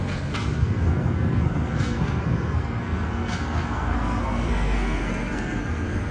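Siemens Combino city trams running on street track: a steady low rumble, with a few faint clicks.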